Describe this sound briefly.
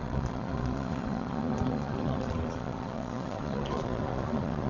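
A steady engine drone, holding one pitch throughout, over rough low rumble, with a few faint voices.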